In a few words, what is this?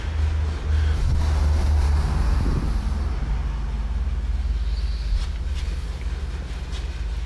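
handling noise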